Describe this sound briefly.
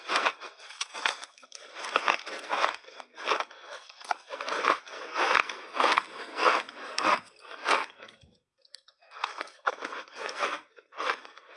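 Close-miked crunching and chewing of frozen purple block ice coated in thick milk powder, taken in big bites.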